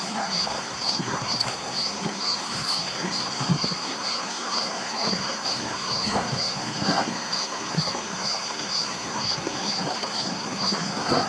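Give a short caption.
A lion chewing on a warthog carcass, with irregular soft crunching and tearing sounds, over insects chirping in a steady, rapid pulsing rhythm.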